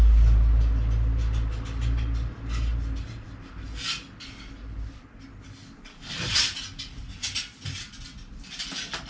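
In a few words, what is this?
bicycle wheel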